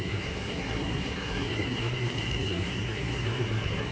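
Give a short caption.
Greater Anglia Class 720 Aventra electric train pulling out of the platform and running away down the line: a steady low rumble with a faint high electric whine over it.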